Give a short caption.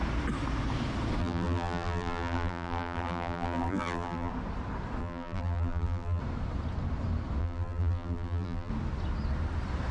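City street traffic noise with steady passing vehicles.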